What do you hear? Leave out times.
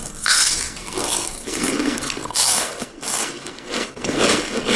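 Crisp chocolate-coated wafer rolls being bitten.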